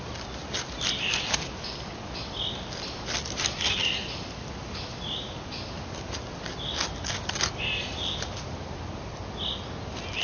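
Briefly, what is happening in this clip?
Knife blade slicing and crunching through pineapple rind in short, irregular cuts as the fruit is peeled. Birds chirp over it again and again.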